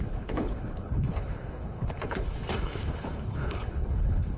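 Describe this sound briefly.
Rummaging in a dumpster: several sharp knocks and clunks from the plastic dumpster lid and the trash being moved, over low handling noise and rustling plastic bags.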